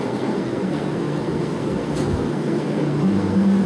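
A soloed bass track played back faintly through studio speakers: a few long, low held notes, the last one higher, over a steady hiss.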